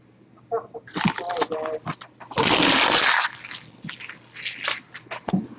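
A person's short voiced sounds, then a loud rush of breath about two and a half seconds in, followed by a few faint clicks.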